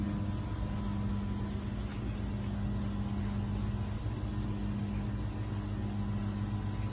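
Steady low mechanical hum over a faint even hiss, with a faint high tone that fades about half a second in.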